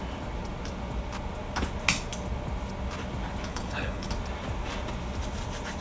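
Computer mouse clicking: scattered light clicks, the loudest about two seconds in, over a steady low hum.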